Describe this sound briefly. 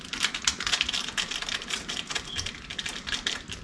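Silicone spatula stirring a thick, grainy mix of wet granulated sugar in a stainless steel pot: a fast, gritty scraping and clicking of sugar grains against the metal.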